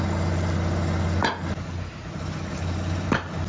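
Hollow concrete blocks knocking sharply against concrete as they are set down and stacked, three knocks about two seconds apart. Under them runs a steady low machine hum.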